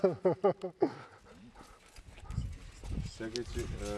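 A person's voice in short, quickly repeated syllables for about the first second. After that comes a quieter stretch with a low rumble and a few brief bits of voices.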